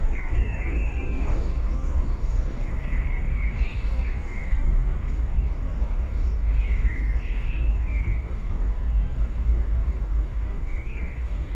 resonances and traffic sounds below Pont Bleue
(Olympus LS5, PrimoEM172)